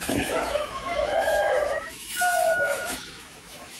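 A rooster crowing faintly: one held, pitched call about a second in, lasting about two seconds. Under it, light rustling of a wig and hair being handled.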